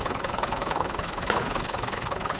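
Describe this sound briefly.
Motor vehicle engine running steadily.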